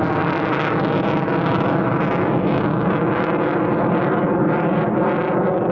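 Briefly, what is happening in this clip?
Mitsubishi F-2 fighter's F110 turbofan jet noise in flight.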